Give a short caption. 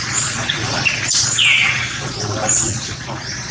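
High-pitched animal chirps scattered through.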